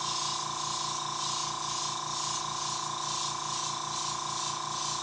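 Airbrush spraying paint: a steady hiss of air over a constant hum, with the hiss pulsing a few times a second.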